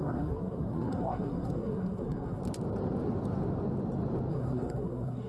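Steady rushing jet noise of a Lockheed U-2 spy plane touching down and rolling along the runway, with a low steady hum underneath. The sound changes character slightly near the end.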